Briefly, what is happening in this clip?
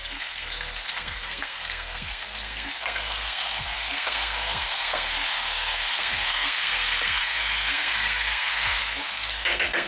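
Marinated chicken pieces sizzling and frying in a hot pan of curry oil, stirred with a wooden spoon.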